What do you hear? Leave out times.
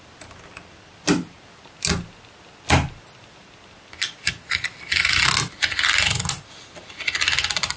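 Small magnetic balls clicking and snapping together as slabs and rows of them are set in place: sharp separate clicks and quick clusters of clicks.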